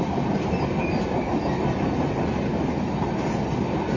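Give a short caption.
Express passenger train of AC chair car coaches running through a station at speed. The wheels and coaches rumble steadily.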